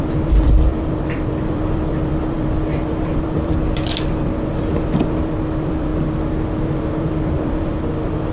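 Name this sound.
motor hum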